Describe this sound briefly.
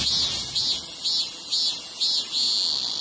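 Cicada singing.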